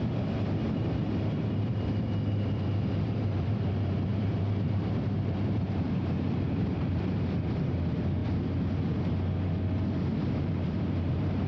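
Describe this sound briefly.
Yamaha FJ1200's air-cooled inline-four engine pulling the bike along at a steady cruise, with a rush of wind and road noise.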